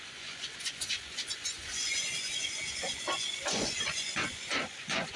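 Sharp metallic clicks and clinks at an uneven pace, with a brief hiss about one and a half seconds in and a few louder clicks near the end.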